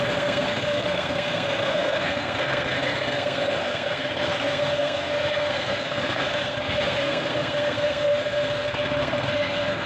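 Homemade table-mounted circular resaw running steadily with a steady whine while a wooden plank is fed through the blade and ripped lengthwise.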